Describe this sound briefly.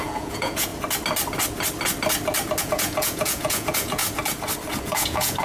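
Peeled potato slid back and forth over a stainless steel mandoline chip slicer, each stroke shaving off a thin slice.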